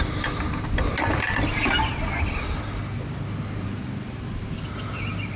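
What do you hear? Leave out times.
Light metallic clicks and rattles from handling the hinged metal cover of an aerial-lift bucket's control box.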